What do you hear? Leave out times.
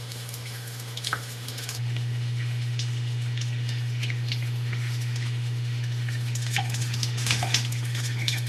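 Water running from a bathroom sink faucet into the basin.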